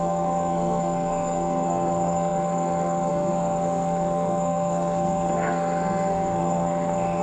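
Homemade R290 glycol chiller running, a steady hum of several fixed tones, as it cools a tub of antifreeze below zero.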